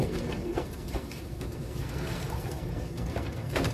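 Interior running noise of a Taiwan Railways EMU700-series electric multiple unit under way: a steady low rumble. Scattered crackles come from a plastic bag rubbing close to the microphone.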